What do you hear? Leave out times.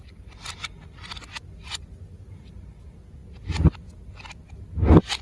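LEGO bricks and plates clicking and rattling as they are handled and pressed together, with one louder snap late on as a piece is pushed into place.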